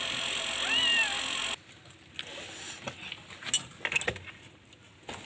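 A newborn kitten, eyes not yet open and separated from its mother, gives one short high mew about a second in over a steady background hiss. The hiss cuts off abruptly just before two seconds in, leaving faint scratchy clicks and rustles.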